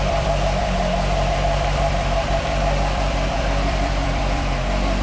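Twin-turbo Chevrolet Corvette V8 idling steadily.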